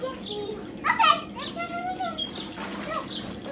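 A child's voice calling out without clear words about half a second in and again shortly after, with thin high chirps in the background.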